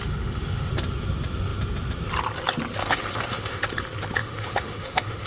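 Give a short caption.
Coffee poured from a small camp pot into a stainless steel cup.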